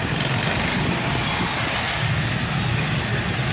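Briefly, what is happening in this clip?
Street traffic in a town below, a steady low rumble of vehicles going by.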